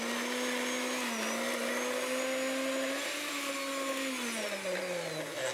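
Countertop blender motor running steadily, its blades pureeing a thick mix of hard-boiled egg, anchovies, lemon juice and olive oil into an emulsion. About four and a half seconds in it is switched off and its pitch falls as it winds down.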